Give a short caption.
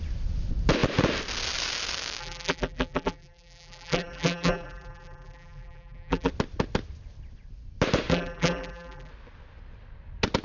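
A 100-shot 1.2-inch firework cake firing: quick volleys of sharp bangs and pops from launching and bursting shells, with short gaps between them.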